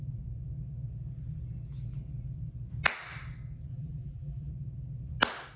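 Two sharp cracks about two and a half seconds apart, each with a short hissing tail, over a steady low hum.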